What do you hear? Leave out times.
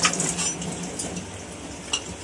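Water being poured into a pot of paya (trotter) curry, with metal utensils clinking against the pot.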